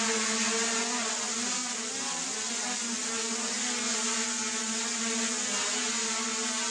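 Brushless motors and propellers of a homemade quadcopter running together, a steady whir with a strong hiss, held down by tether strings while its PID stabilising controller is tested. The pitch wavers briefly about two seconds in, then steadies.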